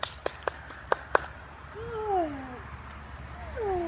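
Five sharp clicks in quick succession, then a dog whining twice, each whine a long tone falling in pitch.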